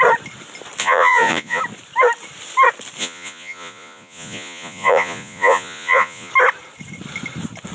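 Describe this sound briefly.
Trailing hound giving tongue on the scent of wild boar: short, repeated baying barks in clusters of three to six.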